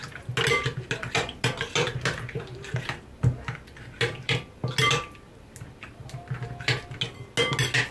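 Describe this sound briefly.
Metal spoon stirring a thick yogurt-and-spice marinade in a glass bowl, scraping and clinking against the glass at an irregular pace.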